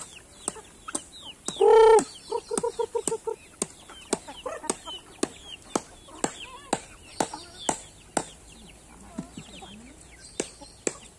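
A flock of laying hens clucking, with one loud squawk about two seconds in and a quick run of short clucks just after it. Sharp knocks sound about twice a second throughout.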